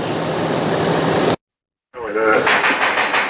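A steady rush of noise grows louder for about two seconds and cuts off. After a short gap comes rapid knocking on a metal security screen door, about six knocks a second.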